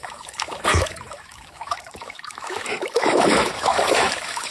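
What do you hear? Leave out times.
A dog wading through shallow lake water, splashing and sloshing in a few bursts with quiet gaps between them.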